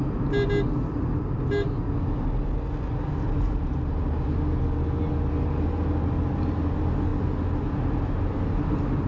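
Tata Punch's 1.2-litre three-cylinder petrol engine and road noise heard from inside the cabin at around 80 km/h: a steady drone whose low hum grows stronger about four seconds in. The engine noise is noticeably loud in the cabin. Two short high tones sound about a second apart near the start.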